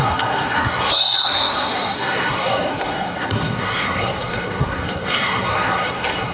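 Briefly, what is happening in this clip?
Indoor volleyball rally.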